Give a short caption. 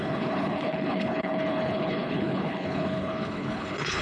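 A small metal lathe running with a steady whine and a few sharp clicks.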